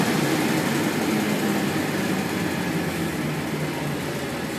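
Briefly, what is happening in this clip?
Inside a 1995 Scania L113CRL bus on the move: its Scania DSC11 diesel engine running under the road and body noise, with the engine note and overall level falling as the bus slows.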